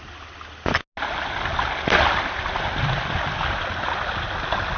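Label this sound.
stream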